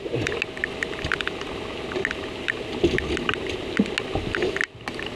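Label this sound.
rain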